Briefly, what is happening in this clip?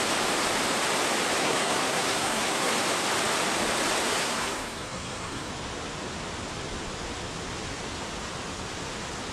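Mountain waterfall rushing steadily, white water pouring down a rocky ravine.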